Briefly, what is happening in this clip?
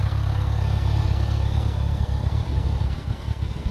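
2014 Kawasaki Z1000's inline-four engine idling steadily.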